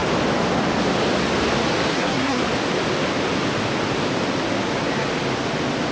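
Steady rush of fast white water on the Merced River below Vernal Fall, an even, unbroken sound with no pauses.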